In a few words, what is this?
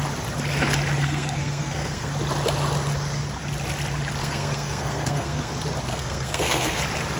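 waves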